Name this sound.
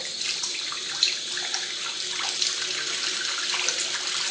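water tap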